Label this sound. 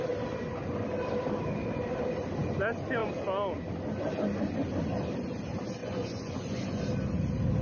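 freight train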